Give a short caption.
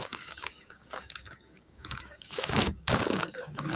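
Irregular crinkling and crunching from a snack bag being handled and a dog chewing hand-fed treats.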